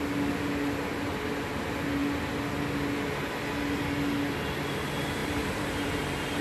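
Escalator running: a steady mechanical hum and rumble, with a low droning tone that fades in and out every second or so.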